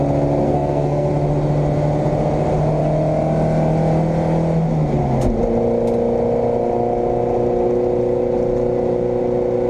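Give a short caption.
Vauxhall Firenza race car's engine at full throttle, heard from inside the cabin.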